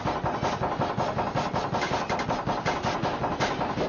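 Chopped, stuttering remix of logo audio: layered logo sound clips cut into a rapid, continuous train of short sharp hits, many per second.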